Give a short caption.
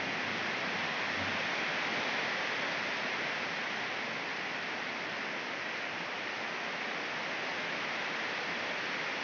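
Rain falling steadily, a dense even hiss.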